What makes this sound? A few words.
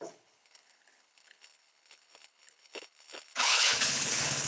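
go-kart engine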